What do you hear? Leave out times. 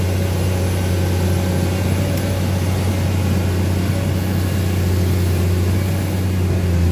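Excavator's diesel engine running steadily as the machine tracks through deep mud: a constant low drone that holds the same pitch throughout.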